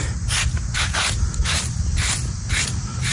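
A hand brushing and wiping grit and dry grass off the face of a flat stone gravestone, in short rubbing strokes about two a second.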